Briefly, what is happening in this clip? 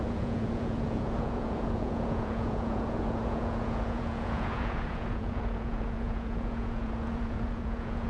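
Skyhunter RC airplane's battery-powered electric motor and propeller running steadily at cruise power, a constant one-pitch hum over a rush of air noise on the onboard camera's microphone.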